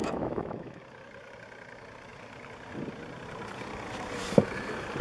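A low, steady outdoor rumble with no clear tone, and two sharp knocks less than a second apart near the end.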